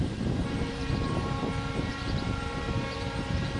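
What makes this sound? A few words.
horn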